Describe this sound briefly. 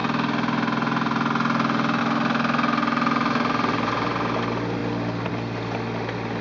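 Engine of a Bomag BW 71 E-2 walk-behind single-drum roller running steadily as the roller is driven over loose soil to compact it.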